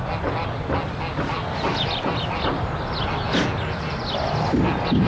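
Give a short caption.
Outdoor ambience with small birds chirping in quick runs of short, falling notes.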